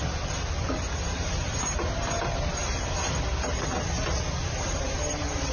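Steel ladle scraping and knocking against a nonstick pan as dry lachha vermicelli is stirred and roasted, a handful of irregular clinks over a steady low rumble.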